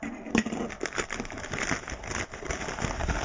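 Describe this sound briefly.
Plastic packaging crinkling and crackling as a padded bubble mailer and a bubble-wrapped package are handled and unwrapped, with many small irregular crackles.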